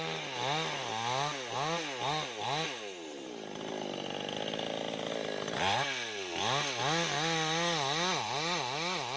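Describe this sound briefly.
Maestro Plus CS6500L two-stroke chainsaw running at a teak trunk's base, its engine pitch rising and falling over and over.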